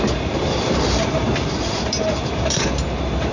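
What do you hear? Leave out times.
Former Erie Lackawanna caboose rolling slowly on the rails: a steady rumble of wheels and running gear with a few sharp clanks.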